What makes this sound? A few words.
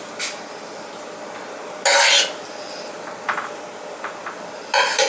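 frying pan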